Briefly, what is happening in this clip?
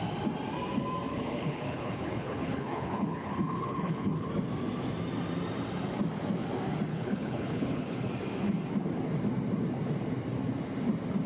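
Class 323 electric multiple unit pulling out and gathering speed, with a steady rumble, wheels clicking over the rail joints, and a motor whine that slowly rises in pitch as it accelerates.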